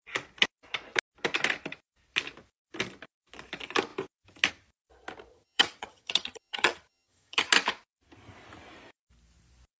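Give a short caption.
Plastic cosmetics and hair clips being set into clear acrylic organizers: a run of irregular sharp clicks and taps, plastic on plastic, with brief pauses between handfuls.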